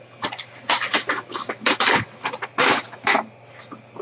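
Irregular crackling and rustling of packaging being handled, in short bursts of a fraction of a second each, the strongest about two and a half seconds in.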